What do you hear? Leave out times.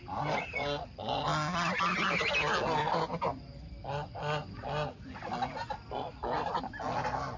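Geese honking, many short calls overlapping one another.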